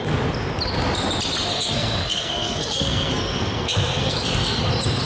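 Basketball players' sneakers squeaking again and again on a hardwood court, each squeak a short high tone, with a ball being dribbled.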